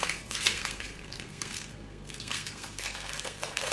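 A small candy wrapper being picked open by hand, crinkling in quick, irregular crackles.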